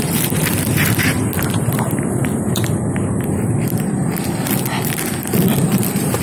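Footsteps crunching on a gritty dirt lane, an irregular patter of small crunches and clicks that thins out in the middle and picks up again near the end, over a steady high hiss.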